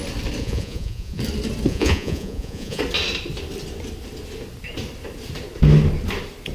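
Scattered clicks, knocks and footsteps of someone coming in through a front door and walking across a tiled floor, with one louder thump about six seconds in.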